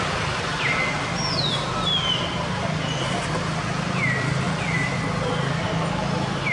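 Short, thin, high calls that fall in pitch, repeated every second or so, over a steady low hum.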